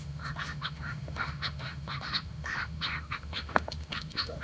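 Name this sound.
duck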